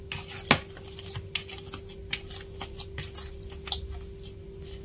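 A hand squeezing and kneading a wet tofu-and-flour dough with raw egg in a plastic bowl: soft, irregular squelches and clicks, with a sharper tap under a second in and another about four seconds in. A faint steady hum runs underneath.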